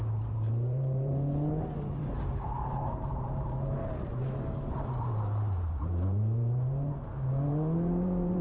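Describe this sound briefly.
Mazda MX-5's four-cylinder engine, heard from inside the open-top cabin, revving up and falling back again and again through short bursts of acceleration, lifts and gear changes.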